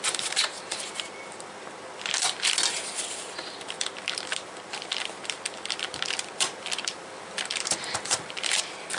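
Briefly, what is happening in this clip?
Washi tape being handled and pressed onto paper planner pages: scattered crinkling, rustling and small clicks.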